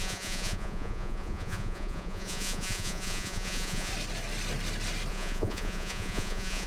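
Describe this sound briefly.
Crab workboat's engine running steadily, with scraping, clicking and rattling from crabs and wire crab pots being handled on deck; the scraping and hiss come and go.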